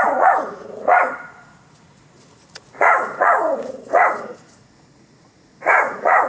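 Small dog, a Pekingese–Chihuahua mix, barking in short bursts: two barks, then three, then two. It is alert barking at a car it hears.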